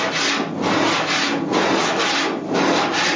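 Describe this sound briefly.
Cheese-grater rasp scraping in quick back-and-forth strokes over partly cured body filler, shaving the sticky top layer down to rough it in before sanding.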